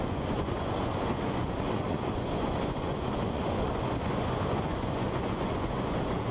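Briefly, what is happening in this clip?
Honda CR-X driven at speed on a track, heard from a camera mounted outside the car: steady, loud wind noise on the microphone with the engine and tyres running underneath.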